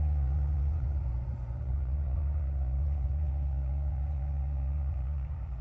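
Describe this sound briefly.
Tucker Sno-Cat engine running with a steady, deep drone as the machine drives off over the snow.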